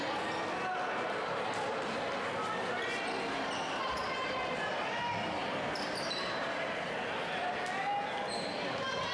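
Crowd of spectators chattering in a school gymnasium: many overlapping voices, steady and echoing in the hall.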